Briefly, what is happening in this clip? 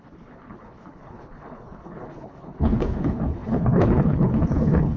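Thunder from a storm close to overhead.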